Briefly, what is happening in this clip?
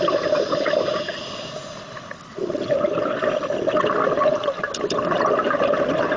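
Scuba diver breathing through a regulator underwater.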